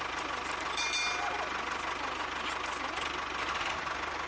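Tractor engine running steadily with an even, fast low chugging.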